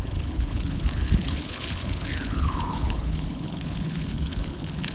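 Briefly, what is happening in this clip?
Bicycle rolling along a gravel path: a steady low rumble of tyres on gravel and wind on the microphone.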